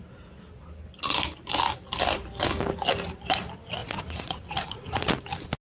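Someone biting into and chewing crisp deep-fried grasshoppers: a loud first crunch about half a second in, then about two crunches a second, stopping suddenly near the end.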